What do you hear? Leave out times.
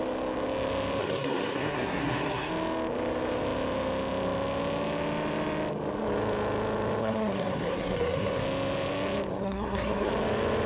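Ford 351 Windsor small-block V8 in a BMW E34 race car, heard from inside the cabin while lapping a circuit. The engine note repeatedly climbs in pitch as the car accelerates and drops away when the driver lifts or brakes.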